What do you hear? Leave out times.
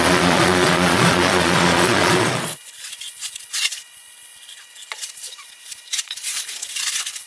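Steel wool scrubbing a wet, stripped wooden board.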